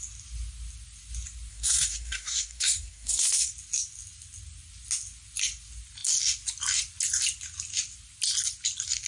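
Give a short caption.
Close-miked crunching and chewing of raw vegetables.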